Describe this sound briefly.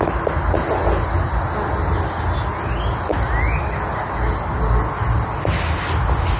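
Steady high-pitched trilling of insects such as crickets.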